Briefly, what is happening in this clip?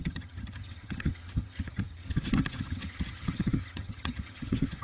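Mountain bike riding over a wet, muddy trail: tyres rolling and splashing through mud and puddles, with frequent knocks and rattles of the bike over bumps.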